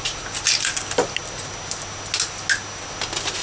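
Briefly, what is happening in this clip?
A knife cutting broccoli florets from the stalk: a dozen or so crisp, irregular snips and snaps.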